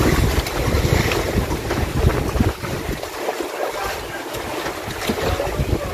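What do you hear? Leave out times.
Gusty wind buffeting the microphone over the wash of sea water against a wooden outrigger fishing boat.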